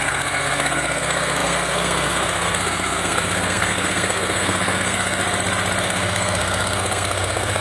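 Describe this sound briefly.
Kisankraft single-cylinder petrol engine running steadily, belt-driving the vacuum pump of a single-bucket milking machine, with the pump's steady hiss over it.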